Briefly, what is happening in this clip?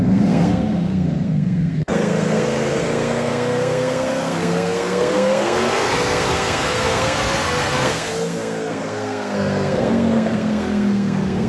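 Twin-turbocharged 5.0 L V8 of a 2017 Ford Mustang GT run hard through several full-throttle pulls. The engine note climbs in pitch and drops back between them.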